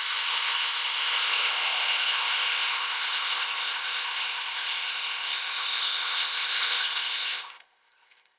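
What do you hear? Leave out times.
Bench drill press running steadily with a motor whine while its bit drills through stacked steel parts.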